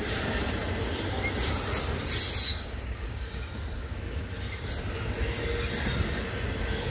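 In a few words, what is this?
freight train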